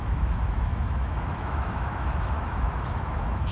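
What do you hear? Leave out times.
Outdoor ambience.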